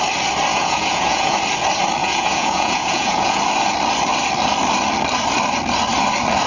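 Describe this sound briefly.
StrikeMaster Lazer 6-inch hand ice auger being cranked into the ice.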